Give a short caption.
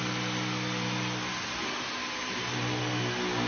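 A machine running with a steady hum over a hiss.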